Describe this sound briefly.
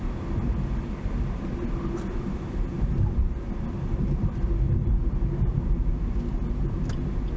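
Steady low rumble of a vehicle driving along a highway, engine and road noise rising and easing slightly in level.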